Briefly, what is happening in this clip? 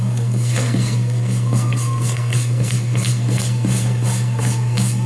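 A sheet of drawing paper being handled and shifted on a desk.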